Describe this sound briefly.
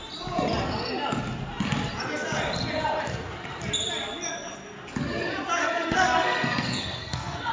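Basketball bouncing on a hardwood gym floor during play, with indistinct voices of players and spectators echoing in the large hall.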